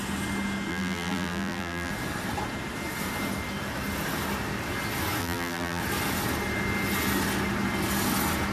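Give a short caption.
Automatic shrink-wrap packaging machine for garbage-bag rolls running.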